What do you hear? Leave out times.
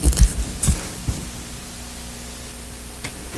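Fly-tying scissors snipping a clump of deer hair for a spun-hair body.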